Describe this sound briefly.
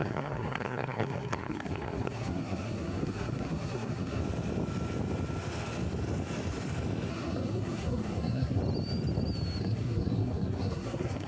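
A vehicle travelling at steady speed.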